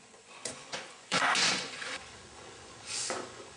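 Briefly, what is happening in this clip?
Kitchen knife chopping ridge gourd and potatoes on cutting boards.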